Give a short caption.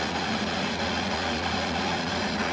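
Handheld spirit box, a radio that sweeps rapidly through stations, putting out a steady loud hiss of radio static.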